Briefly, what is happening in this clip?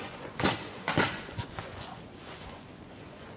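Paintball markers firing.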